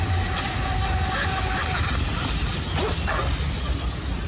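Radio-controlled model boats running on a pond: a steady motor whine for a couple of seconds, over a low steady rumble.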